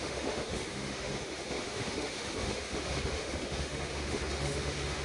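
Boat motor running steadily with a low hum, over the wash of water along the hull.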